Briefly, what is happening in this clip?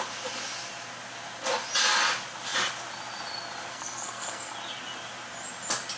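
Scattered clicks and knocks of hands and tools working on a circuit board during soldering.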